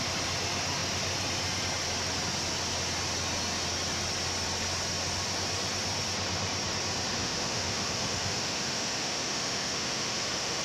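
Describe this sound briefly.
Home-built band sawmill running steadily, its blade sawing lengthwise through a large mahogany log: a continuous loud noise with a high-pitched whine over a low hum.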